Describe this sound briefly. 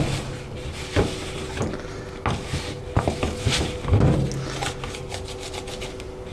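Bread dough being mixed in a bowl.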